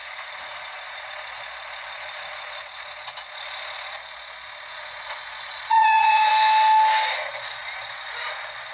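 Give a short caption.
Movie soundtrack with a thin, tinny sound: a steady noisy background.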